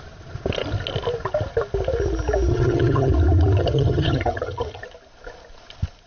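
Muffled underwater gurgling, as picked up by a camera beneath the sea surface. A dense, pulsing, wavering rumble builds about two seconds in and cuts off abruptly just after four seconds. A single knock follows near the end.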